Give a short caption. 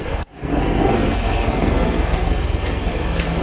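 A helicopter's rotor and turbine. First it is heard in flight, growing louder.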